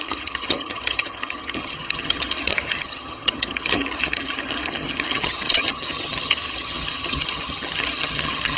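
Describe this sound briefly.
Riding noise of a Trek Fuel EX 7 mountain bike on dirt singletrack.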